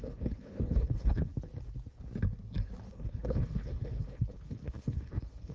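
Footsteps and leafy brush swishing as someone pushes on foot through tall, dense weeds, with a heavy low rumble on the camera's microphone.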